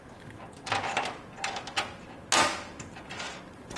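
Handling noises as a gasket is laid on a cast iron Pontiac cylinder head: a few light clicks and rustles, then one sharp knock about two and a half seconds in, and a faint tap near the end.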